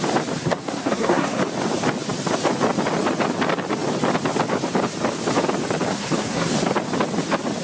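Steady, loud rushing of a swollen floodwater torrent, mixed with wind buffeting the microphone.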